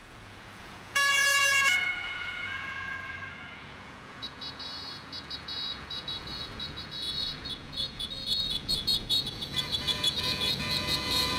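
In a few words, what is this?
motorcycles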